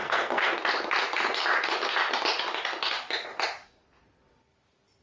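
Audience applauding; the clapping stops abruptly about three and a half seconds in, leaving quiet room tone.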